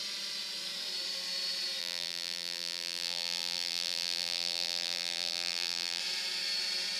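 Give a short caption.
Multirotor drone's electric motors and propellers whining as it hovers and manoeuvres close by, the pitch shifting slightly as the motors change speed.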